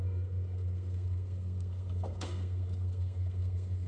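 A steady low hum with a few faint clicks and knocks, the clearest a little under two and a half seconds in.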